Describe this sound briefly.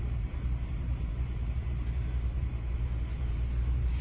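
Steady low rumble of background room noise.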